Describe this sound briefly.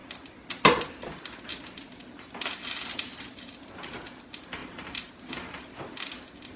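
Handling clatter from a cooking pot being lifted and set down on a smooth-top electric stove.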